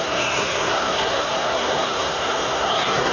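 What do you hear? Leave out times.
Steady hissing room noise of a busy dental technology lab, with faint voices and a few sharp clicks.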